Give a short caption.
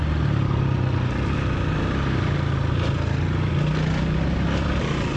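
Dirt bike engine heard from on board the bike, running continuously as it rides along, the revs rising and falling.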